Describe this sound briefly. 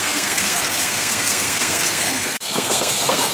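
Steady rain hissing down.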